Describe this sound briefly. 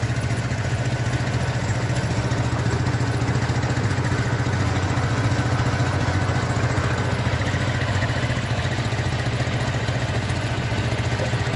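John Deere 420 crawler's two-cylinder engine running steadily under load.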